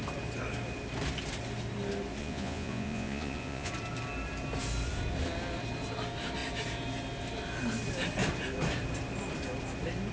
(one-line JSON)
{"title": "Changhua, Taiwan - On the train", "date": "2012-02-01 09:32:00", "latitude": "24.09", "longitude": "120.55", "altitude": "23", "timezone": "Asia/Taipei"}